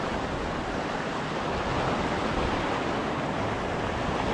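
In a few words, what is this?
waves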